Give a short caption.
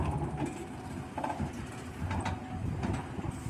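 Komatsu PC300 hydraulic excavator working under load: a steady diesel engine drone, with rock and gravel scraping and clattering in the bucket as it digs.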